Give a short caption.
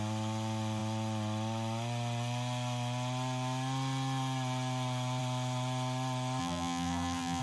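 Two-stroke chainsaw running at full throttle while cutting through a pine log, its engine note steady under load.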